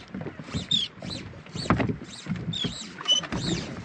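A flock of seabirds working over a kahawai school, giving high, squeaky calls that rise and fall, about two a second, with low knocks underneath.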